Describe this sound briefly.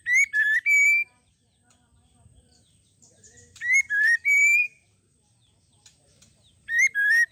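Female white-rumped shama calling in short bursts of quick, rising whistled notes.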